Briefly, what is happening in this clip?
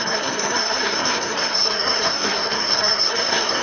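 A rail motor car's engine running steadily as it travels along the track.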